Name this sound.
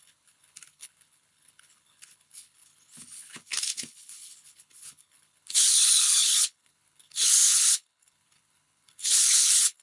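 drill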